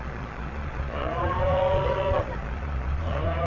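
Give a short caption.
Cattle bawling: two long calls.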